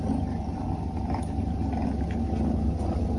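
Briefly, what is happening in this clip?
British Shorthair kittens meowing, about four short high-pitched calls.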